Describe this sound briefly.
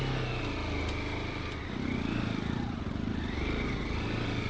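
Motorcycle engine running under way, its revs rising and falling.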